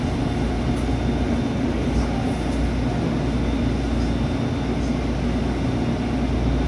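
Steady low hum inside a SEPTA Route 101 trolley, a Kawasaki-built light rail car, as it eases to a stop and stands at a station platform.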